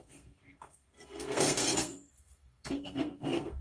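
Tableware being handled on a tabletop: a long rasping scrape about a second in, then two shorter rubbing scrapes near the end, as the plate and metal spoon are slid and picked up.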